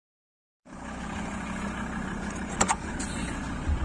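A van's engine running steadily, heard from inside the cabin. It starts abruptly about a second in after dead silence, with a short click near the three-second mark.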